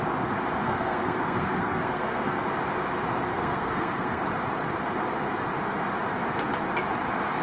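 Airbus A319 jet engines heard from a distance as the airliner lands: a steady, even rush of engine noise that holds at one level throughout.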